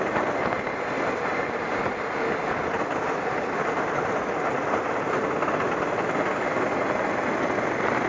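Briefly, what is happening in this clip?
Go-kart engine running hard at racing speed, heard onboard along with rushing wind and the engines of other karts close by.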